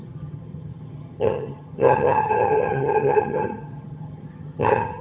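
An animal calling three times: a short cry, then a long drawn-out cry of nearly two seconds, then another short cry near the end.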